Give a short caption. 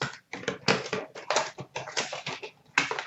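Trading-card packs being torn open by hand, their wrappers crinkling and rustling in short, irregular bouts with brief pauses between.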